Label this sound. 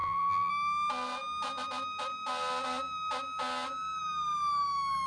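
fire truck siren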